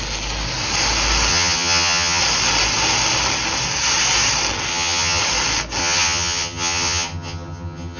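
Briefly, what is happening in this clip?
Green floral foam crushed under a metal potato masher: a steady crisp crackling hiss as the foam crumbles.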